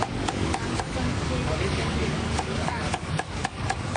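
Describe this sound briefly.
Meat cleaver chopping deep-fried pork on a thick round wooden chopping block.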